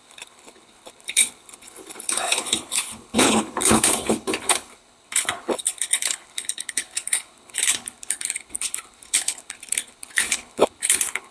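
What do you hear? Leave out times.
Plastic end covers of an HP LaserJet M607 fuser assembly being handled and snapped onto its metal frame: irregular clicks, taps and rattles, with a few longer scraping stretches.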